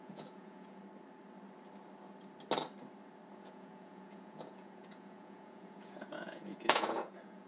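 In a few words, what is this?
card handling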